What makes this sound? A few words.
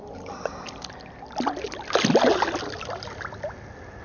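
water splash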